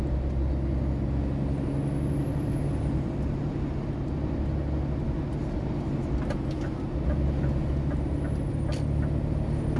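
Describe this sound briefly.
Steady low engine drone and road noise heard from inside the cab of a heavy vehicle cruising on a highway.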